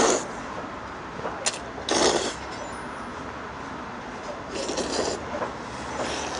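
A person slurping up mouthfuls of thick noodles in several short, noisy slurps a couple of seconds apart, with a couple of brief clicks between them.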